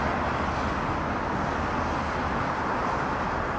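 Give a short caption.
Steady hiss of distant highway traffic, tyres on the road.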